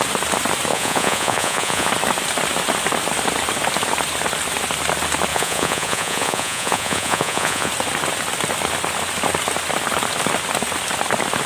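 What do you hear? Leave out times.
Heavy rain falling steadily on a plastic-sheet shelter, a dense unbroken patter of drops.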